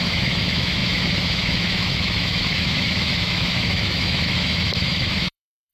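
Steady background noise: a low rumble under a higher hiss. There is a short sharp click about five seconds in, and a half-second break of total silence just after it.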